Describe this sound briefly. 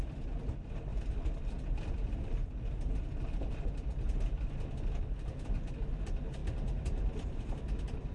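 Ford F-700 dump truck driving on a gravel road, heard from inside the cab: a steady low engine drone with frequent sharp rattles and knocks from the truck and the gravel.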